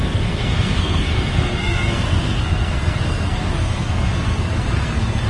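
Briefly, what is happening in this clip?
Street traffic from a slow, nearly stopped line of hearses and cars, their engines running as they creep along, with a steady low rumble throughout.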